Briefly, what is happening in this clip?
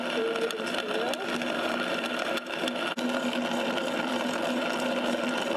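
Ankarsrum Assistent mixer's motor driving its grain mill attachment at medium speed, running steadily as the last of the wheat feeds through the hopper.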